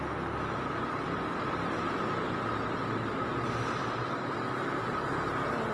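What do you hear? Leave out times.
Motorcycle riding through a road tunnel: steady wind and road noise over the motorcycle's engine and the surrounding traffic.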